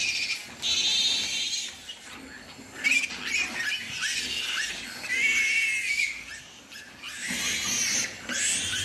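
Newborn piglets squealing in repeated high-pitched, wavering cries while being held up and handled, with short breaks between squeals.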